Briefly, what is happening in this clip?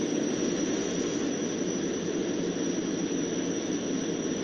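Van's RV-12's Rotax 912 four-cylinder engine and propeller running steadily in flight, heard from inside the cockpit as a constant loud drone with a thin high tone above it.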